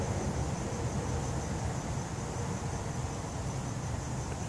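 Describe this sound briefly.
Crickets chirping in a steady, continuous high trill, over a faint low rumble.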